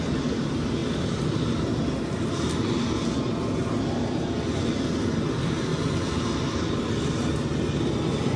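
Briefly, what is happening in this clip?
Hose-fed gas blowtorch burning steadily as its flame singes the skin of a plucked chicken, with a few faint ticks now and then.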